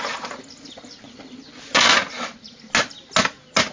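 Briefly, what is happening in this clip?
Machete chopping at a split bamboo culm on a wooden block: cutting out the inner nodes so the bamboo can be opened flat into boards. Sharp, irregular knocks come in quick runs of several strikes, with a few longer rasping sounds between them.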